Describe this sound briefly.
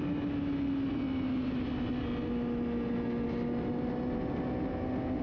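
Several motorcycle engines running at once.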